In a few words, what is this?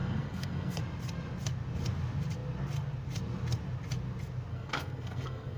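vehicle engine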